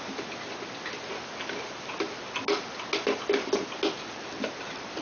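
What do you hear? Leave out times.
A dog pawing and licking at a peanut butter jar on a tile floor: light clicks and taps of the jar, claws and tongue.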